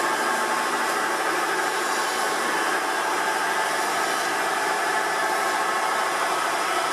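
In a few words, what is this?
wood lathe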